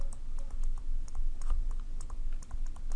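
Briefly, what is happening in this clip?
Stylus writing on a tablet screen: a quick, irregular run of small taps and clicks as a word is handwritten, over a low rumble of the device being handled.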